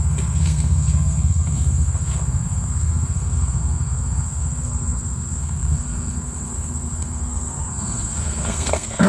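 A steady high-pitched insect drone over a low rumble of wind on the microphone, with a few faint clicks and taps as sapling poles are handled and lashed together.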